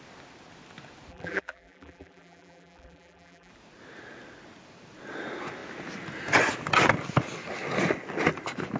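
Footsteps crunching through deep snow and the rustle of snow-laden spruce branches being pushed past, close and uneven, starting about five and a half seconds in. Before that there is only a faint steady hiss, with a single sharp click about one and a half seconds in.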